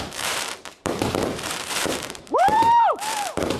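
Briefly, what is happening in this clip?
Aerial fireworks going off.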